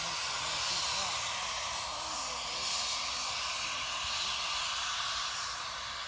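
Two steam locomotives, Southern Railway 2-8-0 No. 630 and 2-8-2 No. 4501, working together at the head of a passenger train: a steady rush of exhaust and steam that swells slightly now and then, with faint voices underneath.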